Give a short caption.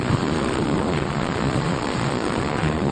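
Loud, steady wind rushing over a wing-mounted GoPro's microphone on a hang glider in flight.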